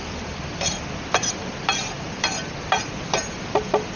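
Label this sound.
knife on pan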